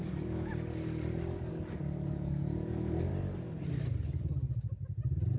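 Polaris RZR side-by-side's engine running under way off-road. Its revs rise and fall with the throttle, dropping and climbing back about three and a half seconds in.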